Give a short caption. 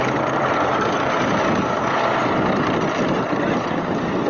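Tank's diesel engine running loud and steady as the armoured vehicle drives past close by, with a low hum under the engine noise.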